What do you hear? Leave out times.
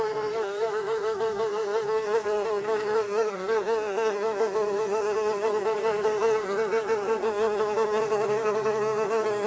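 Housefly buzzing in flight.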